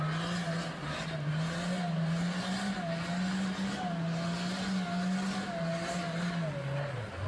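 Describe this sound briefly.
An engine running loudly, its pitch wandering up and down unevenly as it revs and eases.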